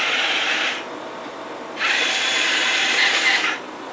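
Parallax Scribbler robot's geared wheel motors whirring as it drives and turns, in two spells: about a second, a pause of a second, then nearly two seconds more.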